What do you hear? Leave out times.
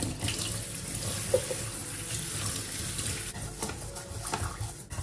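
Tap water running into a kitchen sink while spice bottles and their lids are rinsed by hand, with knocks and clinks of the bottles against the sink.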